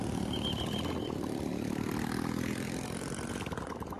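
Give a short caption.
Several motorcycle engines running close by, steady and loud, with men's voices shouting over them.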